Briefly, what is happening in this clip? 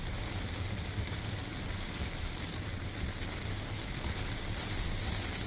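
Heavy rain falling on a car's roof and windscreen, heard from inside the cabin as a steady, even hiss with a low rumble underneath.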